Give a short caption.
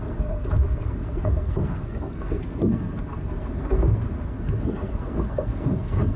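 Wind buffeting a microphone on open water: uneven low rumbling gusts, with a faint steady hum underneath.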